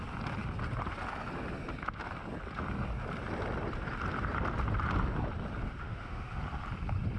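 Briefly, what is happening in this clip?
Wind rushing over a GoPro microphone at speed, with the rumble and rattle of a mountain bike's tyres and frame over a rough, rooty dirt descent, and scattered sharp clacks from hits.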